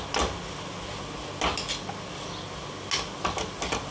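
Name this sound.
spoon and pan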